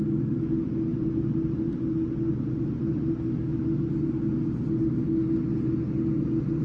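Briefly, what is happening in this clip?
Cabin noise inside a Boeing 787-9 on the ground before takeoff: a steady low rumble with a constant hum, unchanging throughout.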